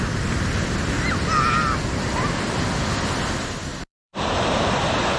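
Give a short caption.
Ocean surf washing onto a sandy beach, with wind buffeting the microphone.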